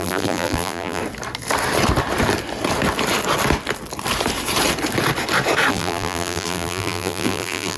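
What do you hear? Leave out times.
Hands tearing open a taped cardboard parcel: cardboard, packing tape and wrapping ripping and crinkling in a string of irregular rustles and rips.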